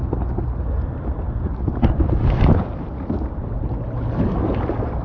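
Paddling an inflatable kayak on a river: wind rumbling on the microphone over water noise, with a sharp knock about two seconds in and paddle splashes just after it and again near the end.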